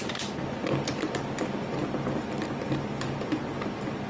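Scattered light clicks and ticks of a Torx screwdriver working the small mounting screws out of the side of a laptop-size hard drive, metal bit on screw. The clicks come thickest in the first second or so and thin out after.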